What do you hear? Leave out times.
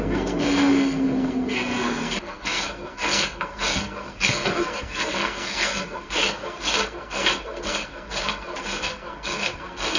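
Small Japanese hand plane and spokeshave shaving the curved wooden edge of a chair back in quick, repeated short strokes, each a brief dry scrape.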